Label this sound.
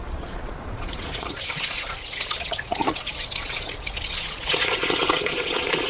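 running water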